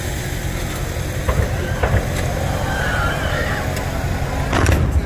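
A single sharp firework bang about five seconds in, over a steady low rumble.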